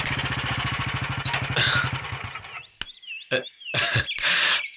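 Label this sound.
motorcycle engine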